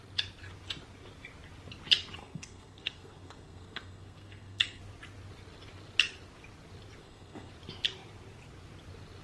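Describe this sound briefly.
Close-miked mouth sounds of someone eating seafood boil.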